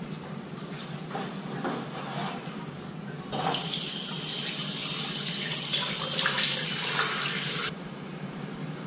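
Water running in a small restroom for about four seconds, starting and stopping abruptly, after faint rustling of clothing as a shirt is pulled on.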